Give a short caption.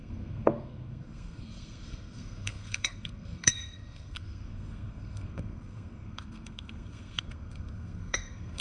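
Spoon and small glass bowl knocking together as soft butter is scooped in: scattered sharp clinks, several with a brief glassy ring, over a steady low hum.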